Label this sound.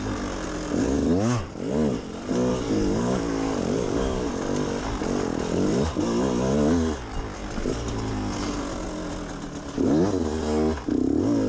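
dirt bike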